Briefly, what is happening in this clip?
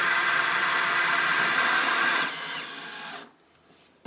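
Power drill-driver driving screws to fix concealed cabinet hinges into an overhead locker.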